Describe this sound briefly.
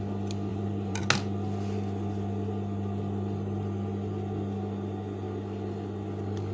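Industrial sewing machine's motor humming steadily while the needle is not stitching.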